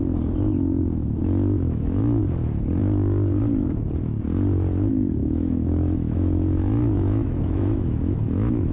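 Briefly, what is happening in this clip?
Train running, with a loud, steady engine drone and some clattering.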